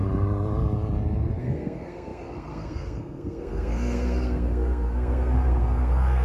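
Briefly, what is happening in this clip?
Side-by-side UTV engine revving hard in deep snow, its pitch climbing and falling in three long bursts.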